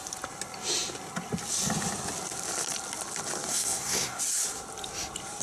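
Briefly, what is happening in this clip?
Irregular rustling and crinkling of plastic food bags and wrappers being handled, with scattered small clicks and scrapes.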